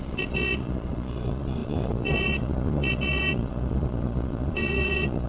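A vehicle horn sounding in six short beeps, the last a little longer, over the steady low rumble of engine and road noise from a moving motorcycle.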